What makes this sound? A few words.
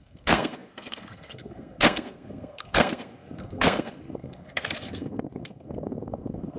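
shotgun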